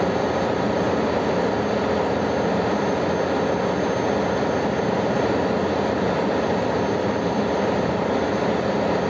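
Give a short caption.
Ship's engine-room machinery running: a loud, steady drone with several steady hums, unchanging throughout.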